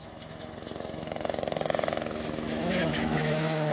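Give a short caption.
Rally car approaching at speed and passing close by, its engine note growing steadily louder.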